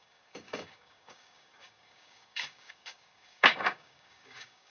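A handful of separate knocks and clatters of things being handled and set down on a workbench, the loudest about two-thirds of the way through.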